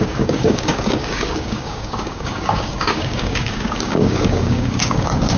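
Syrian hamsters scrabbling and moving about on newspaper bedding: a run of small irregular clicks and paper rustles, busiest in the second half.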